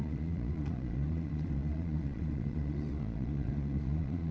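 Steady low rumble of cabin noise inside a Boeing 737-800 on its descent to land, the engines and airflow heard from a seat over the wing, with a faint steady high whine above it.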